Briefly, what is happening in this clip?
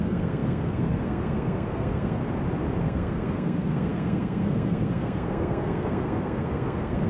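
Steady rush of wind and propeller noise picked up by the onboard camera of an electric RC plane in flight.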